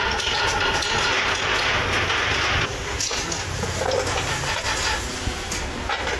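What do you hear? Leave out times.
Hand sanding of carved wooden pieces clamped in a row in a jig: a wooden sanding block is rubbed back and forth over them in repeated rough scratching strokes, with frequent knocks of wood on wood.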